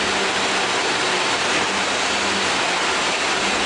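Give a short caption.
Steady hiss of the air conditioning and running noise inside the lower deck of a moving Alexander Dennis Enviro 400 double-decker bus, with the engine's faint hum coming and going underneath.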